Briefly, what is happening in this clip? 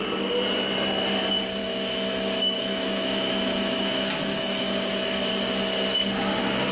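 CNC toolroom mill working on an aluminium blank. First come a string of short high beeps as the spindle-mounted touch probe touches off the part.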